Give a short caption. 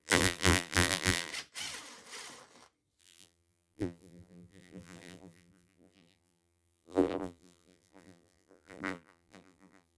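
Hard plastic parts of a small two-stroke leaf blower and hand tools being handled during disassembly.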